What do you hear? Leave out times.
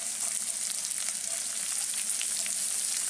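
Chopped onion sizzling in hot oil in a metal kadai.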